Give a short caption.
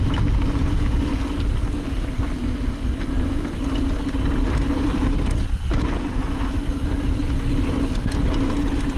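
Wind rush and tyre rumble from a mountain bike descending a dirt trail, heard through a chest-mounted action camera, with a steady low hum.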